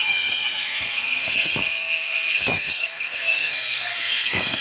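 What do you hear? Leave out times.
Angle grinder with an abrasive disc grinding the edge of a steel blade cut from a chainsaw bar.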